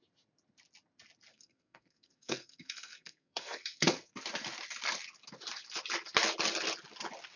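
Trading cards and plastic card sleeves or holders being handled: scattered clicks, then a run of rustling and crinkling for a few seconds, loudest around the middle.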